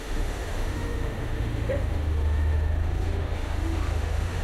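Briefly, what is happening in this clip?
City street ambience: a large vehicle's engine running with a steady low hum, with scattered voices of passers-by.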